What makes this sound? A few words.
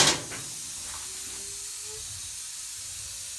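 air lift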